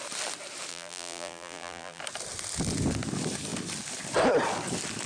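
Dry reeds and brush crackling and rustling as hunting dogs push through a reed bed, with one short, loud dog cry about four seconds in.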